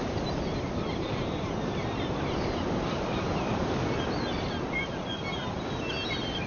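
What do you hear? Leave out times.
Sea surf on a shore, a steady rush of waves that swells and eases.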